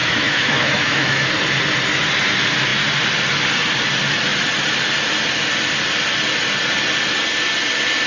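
Dyson Airwrap hair styler with its curling barrel switched on and blowing air steadily: an even rush of air with a faint high motor whine over it.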